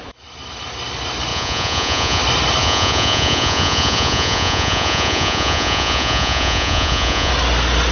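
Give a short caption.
ProCharger-supercharged 392 HEMI V8 of a 2017 Dodge Charger running at idle.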